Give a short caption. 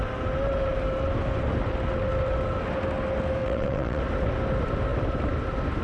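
Pro Boat Zelos 48 RC catamaran's 10S brushless motor whining at a steady pitch while the hull runs over the water.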